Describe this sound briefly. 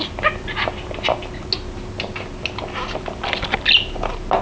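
Budgerigar chirping and chattering in short bursts.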